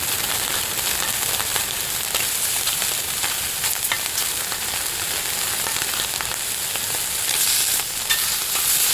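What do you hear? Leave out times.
Strips of pork frying in a steel pan over a camping gas stove: a steady sizzling hiss with many small spattering pops.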